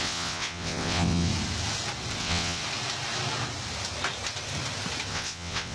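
A large fire burning: a steady hissing rush with scattered crackles and pops.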